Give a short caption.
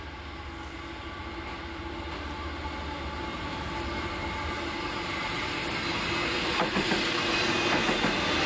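Freight train approaching and passing.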